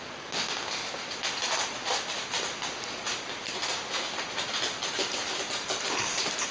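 Light, irregular taps and clicks of an eclectus parrot's feet and beak on a wooden floor as it walks about and nudges a small bead, with one sharper tap about half a second in and a quick cluster near the end.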